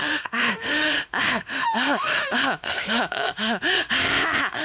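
Baby laughing in a run of short, repeated bursts, about two or three a second, with gasping breaths between them.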